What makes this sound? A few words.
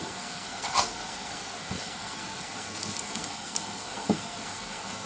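chopsticks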